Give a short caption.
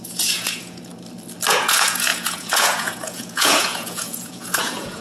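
Clear plastic stretch wrap on a crate being handled and pulled loose.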